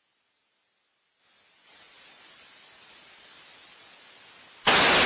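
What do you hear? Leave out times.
A faint steady hiss.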